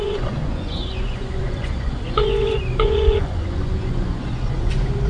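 Smartphone on speaker playing the ringback tone of an outgoing call that is not yet answered: a double ring, two short steady beeps close together, repeated about every three seconds, three times. A steady low rumble runs underneath.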